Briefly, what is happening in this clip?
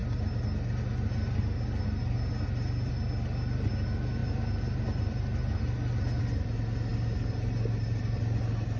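Suzuki Vinson quad's engine running steadily under the rider while trail riding.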